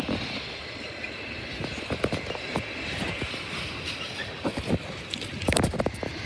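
Intermodal freight train of highway trailers on flatcars rolling past close by: a steady low rumble with steel wheels clacking over the rail joints, and a louder clatter about five and a half seconds in.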